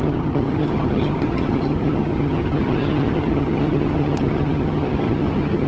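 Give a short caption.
Steady vehicle noise in two parts.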